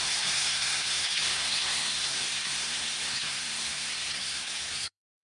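Tamarind juice poured into hot oil with fried onions and spices, sizzling with a loud, steady hiss. The sound cuts off abruptly about five seconds in.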